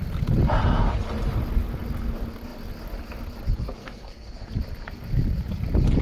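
Hardtail mountain bike descending a dirt singletrack: wind rumble on the camera microphone, tyres rolling over dirt and the bike rattling over bumps, louder about half a second in and again near the end.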